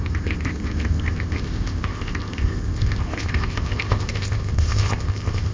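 Oil in a frying pan starting to sizzle and crackle around a whole white perch, with scattered small pops that come thicker from about halfway through, over a steady low rumble.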